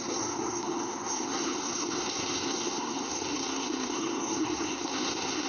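Small 7 HP four-stroke petrol engine running steadily on a self-propelled ground-scraping weeder, its rotary blades scraping the soil and weeds as it creeps forward.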